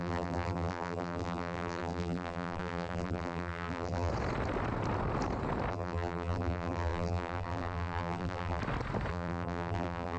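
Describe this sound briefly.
Mini Cooper S on the move: a steady engine drone under a rush of road and wind noise.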